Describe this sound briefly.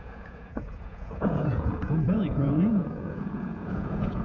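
A man's wordless voice sounds and breathing.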